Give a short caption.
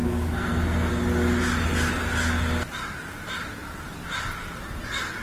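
American crows cawing over the steady wash of small waves on the shore.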